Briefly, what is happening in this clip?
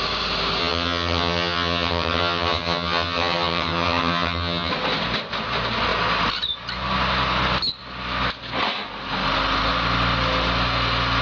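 Diesel engine of a John Deere 544J wheel loader running hard as it pushes cars into a car crusher, its pitch stepping up and down with the throttle.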